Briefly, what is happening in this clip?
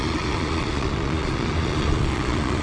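Steady rush of a flood-swollen creek, with wind rumbling on the microphone.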